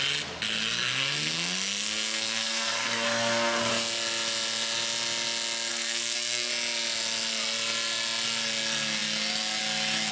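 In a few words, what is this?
engine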